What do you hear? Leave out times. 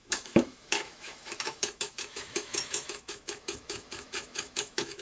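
Light metal clicking and clinking of a Hilti TE1000-AVR demolition hammer's front-end parts being unscrewed and worked loose with a socket wrench and by hand.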